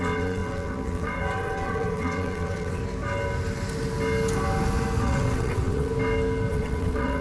berlin, reuterplatz
bells from two churches at reuterplatz, early summer evening.